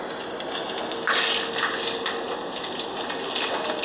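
EVP recording played back through the small speaker of a Tascam DR-05X handheld recorder: steady hiss with a faint steady hum, and a scratchy noise that starts suddenly about a second in. In it the investigators hear a male voice saying "two".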